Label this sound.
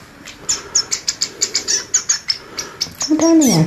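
finch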